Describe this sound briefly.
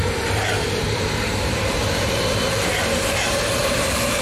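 Electric trains running past on the tracks: a Berlin S-Bahn train with a steady electric motor whine that slowly rises in pitch, a few sharp wheel clacks over the rails, and the noise building throughout.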